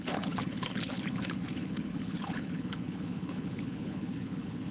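Water sloshing and splashing in a plastic gold pan as concentrate is swirled and washed out over a tub, busiest in the first two seconds. A steady engine drone runs underneath.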